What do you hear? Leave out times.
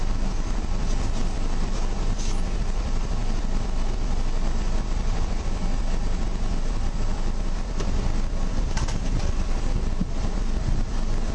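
Loud, steady rumbling noise, heaviest in the low end.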